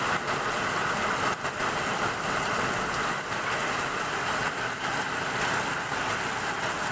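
Hail falling hard: a dense, steady clatter of hailstones striking a clay-tile roof and the ground.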